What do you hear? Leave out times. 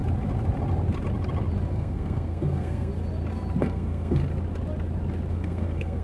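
Busy city street ambience: car traffic and the scattered voices of passers-by over a steady low rumble.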